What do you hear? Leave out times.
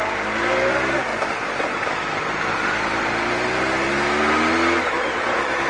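Kawasaki ZX-12R's inline-four engine pulling away from a standstill and accelerating up through the gears.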